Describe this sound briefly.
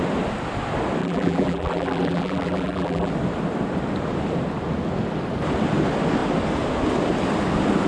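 Whitewater rapids rushing and splashing around a cataraft's inflatable pontoons, a steady churning roar of water, with wind buffeting the microphone.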